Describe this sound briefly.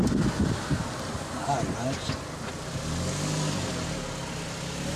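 Car driving along a lane, heard from inside the cabin: a steady engine hum with road noise.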